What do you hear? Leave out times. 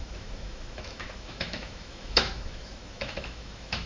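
Typing on a computer keyboard: irregular keystroke clicks in short runs, with brief pauses between them.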